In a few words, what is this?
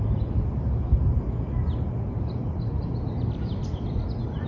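bird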